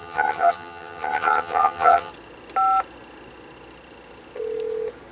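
Touch-tone (DTMF) key beeps from the Sanyo CLT-9581 cordless phone base as its keypad is pressed: about nine short two-note beeps in quick succession, the last held a little longer. A single lower beep of about half a second follows near the end.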